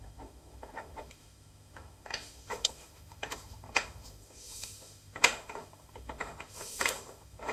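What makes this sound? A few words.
metal tool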